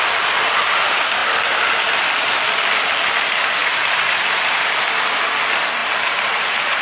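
Hornby OO gauge model trains running on the layout's track: Class 67 diesels and their coaches rolling past, a steady rush of motor and wheel-on-rail noise.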